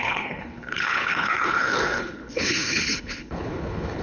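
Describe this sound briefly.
French bulldog vocalising in three rough, noisy bursts.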